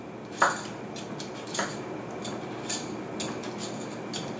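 Metal vegetable peeler scraping the skin off a raw golden beet in short strokes, two or three a second at an uneven pace.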